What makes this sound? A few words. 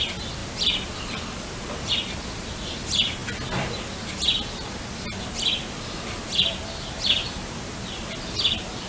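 bird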